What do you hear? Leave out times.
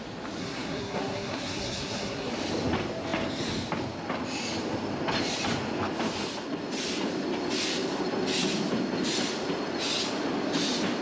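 Narrow-gauge steam locomotive pulling away and gathering speed.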